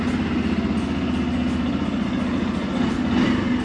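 Motorcycle engine idling steadily, an even pulsing run.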